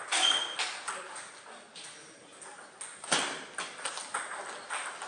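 Table tennis rally: the ball clicking off the rackets and bouncing on the table in a run of sharp, irregularly spaced clicks, with the loudest hits about half a second in and near the middle.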